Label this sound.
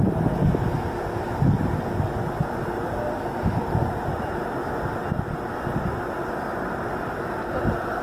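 wind noise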